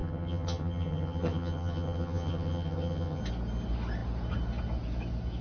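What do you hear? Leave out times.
City transit bus heard from inside the passenger cabin, with general cabin noise.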